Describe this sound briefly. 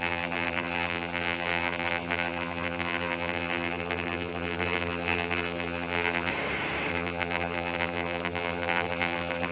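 Vertical band sawmill running and cutting through a very large log: a steady, loud mechanical din of the blade in the wood over the hum of the saw's drive.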